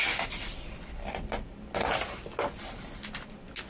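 A page of a hardback book being turned by hand on a table: soft paper rustling with a few light, irregular flicks and taps of the leaf.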